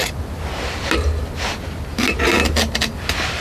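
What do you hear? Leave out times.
Stainless steel camp cups and a wire-mesh strainer clinking and scraping as food is handled and pressed in the sieve, with stretches of fast rasping scrapes against the mesh.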